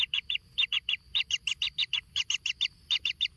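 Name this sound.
kingfisher chick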